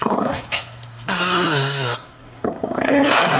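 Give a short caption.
Pekingese dog growling.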